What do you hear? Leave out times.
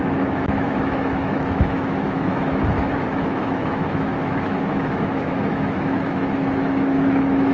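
Steady background hiss with a low, even hum, room noise carried through an open video-call microphone.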